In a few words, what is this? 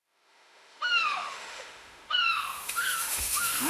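bird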